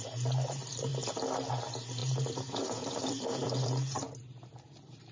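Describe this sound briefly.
Bathroom sink tap running, water splashing as a makeup brush is rinsed under the stream.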